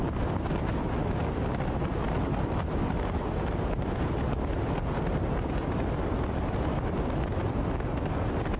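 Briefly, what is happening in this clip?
Steady road and wind noise from a car driving at expressway speed, a low, even rush with wind buffeting the microphone.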